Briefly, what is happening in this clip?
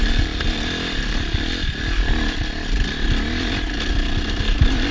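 New 2023 KTM EXC enduro motorcycle engine running in, its revs rising and falling with the throttle while riding an off-road trail.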